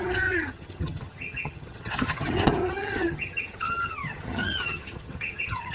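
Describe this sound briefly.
Four-week-old Ragdoll kittens mewing.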